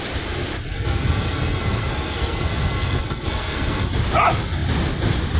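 Wind buffeting the microphone over steady surf, with one short dog bark near the end.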